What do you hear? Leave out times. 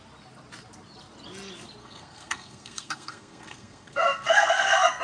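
Soft splashing and dripping of hands rinsing lettuce and vegetables in a steel bowl of water.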